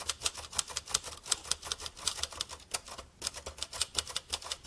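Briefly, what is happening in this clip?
Manual typewriter keys clacking in a fast, continuous run, with brief pauses now and then.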